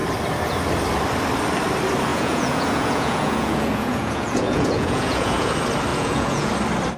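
Heavy diesel garbage trucks driving past one after another, a steady rumble of engines and tyres on the road that cuts off abruptly near the end.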